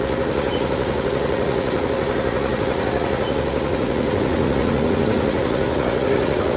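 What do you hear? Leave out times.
Air compressor running steadily with a fast, even pulsing, over which the Haas VF6/40's table moves along its X axis and its telescopic steel way covers slide.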